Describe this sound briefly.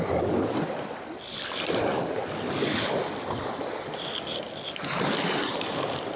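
Wind buffeting the microphone in uneven gusts, with jacket fabric and gloves brushing close against it and scattered small ticks.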